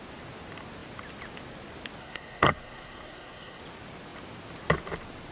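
Small birds feeding on seed on snow close to the microphone: scattered soft pecking ticks and two sharp knocks, each followed by a short, high, rapid trill like a dark-eyed junco's.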